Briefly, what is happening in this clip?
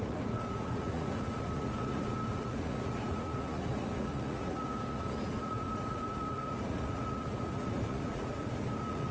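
Daewoo Puma 250B CNC lathe running, a steady machine noise with a thin high whine, as its tool turret traverses slowly along the bed toward the chuck.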